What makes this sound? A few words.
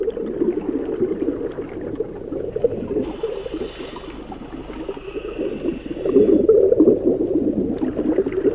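scuba bubbles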